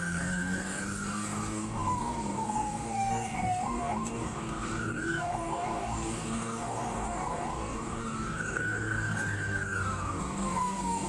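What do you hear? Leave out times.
Fire-rescue vehicle's siren on an emergency run.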